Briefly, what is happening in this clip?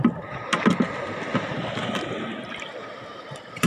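Water sloshing and hissing around a kayak with a few sharp handling knocks.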